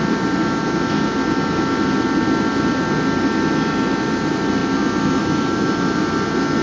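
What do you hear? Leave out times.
Steady whir of a large fan or shop air-moving equipment, unchanging throughout, with a few faint constant tones above the rush of air.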